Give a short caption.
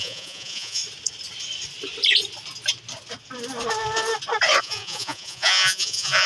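Budgerigars chirping and chattering, with short high calls scattered throughout.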